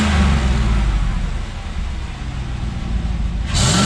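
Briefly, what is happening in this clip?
GM pickup truck's engine idling through its stock exhaust, the spring-loaded displacement-on-demand exhaust valve still working as designed, with short throttle blips at idle.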